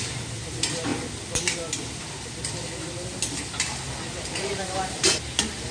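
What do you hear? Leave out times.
Long metal ladles and tongs scraping and clanking repeatedly against metal karahi woks as chicken karahi is stirred, over a steady sizzle of frying.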